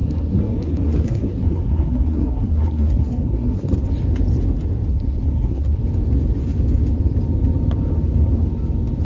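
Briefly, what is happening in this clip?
Airliner cabin noise on landing: a steady drone of jet engines and airflow with a few held tones.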